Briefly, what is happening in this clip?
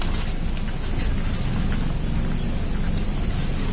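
Origami paper being folded and creased by hand: faint rustles and soft crinkling ticks over a steady low hum. A few faint short high chirps are heard now and then.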